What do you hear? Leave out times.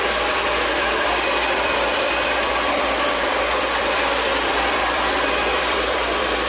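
Handheld hair dryer blowing steadily while hair is blow-dried, loud and close to the microphone.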